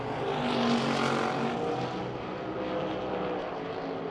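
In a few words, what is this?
race car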